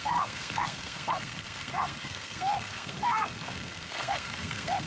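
An animal calling over and over, about nine short, high, arched calls in quick succession, each under a quarter of a second long.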